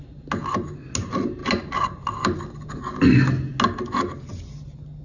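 A wrench being fitted onto a CNC router's collet nut, with the nut handled by hand: a run of light metallic clicks and knocks, the loudest about three seconds in.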